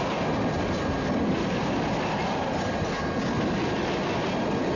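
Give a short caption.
Freight train tank cars rolling past close by: a steady loud rumble of steel wheels on rail, with rhythmic clickety-clack over the rail joints and a thin, steady high-pitched wheel squeal over the top.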